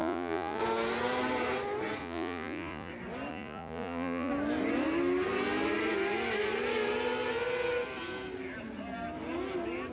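Several small open-wheel dirt-track race cars' engines running together in a heat race, their pitches rising and falling out of step as the cars accelerate down the straights and ease off into the turns.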